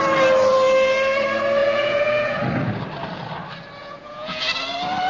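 Williams BMW Formula 1 car's 3-litre V10 engine running at high revs, a high, piercing note that eases slightly in pitch, drops lower and quieter from about two and a half to four seconds in, then climbs again near the end as the car accelerates.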